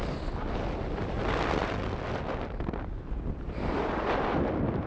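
Wind rushing over a helmet-mounted action camera's microphone as a mountain bike rolls fast downhill from dirt onto pavement. The rush swells twice and eases off near the end.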